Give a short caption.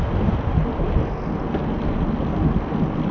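Wind buffeting the microphone of a camera on a moving bicycle, a steady low rush of noise.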